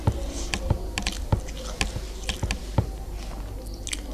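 Close-miked mouth sounds of chewing pav bhaji, soft bread dipped in vegetable mash: a string of sharp, irregular wet clicks and smacks, roughly two a second.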